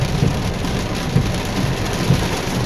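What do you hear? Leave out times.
Heavy rain falling on a car, heard from inside the cabin, as a steady hiss.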